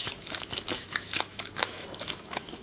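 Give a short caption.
Close-miked eating of spicy snails: chewing and biting into snail meat, with the shells and plastic-gloved fingers handled, heard as a dense run of small clicks.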